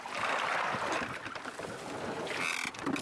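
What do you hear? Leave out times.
Ocean rowing boat being rowed.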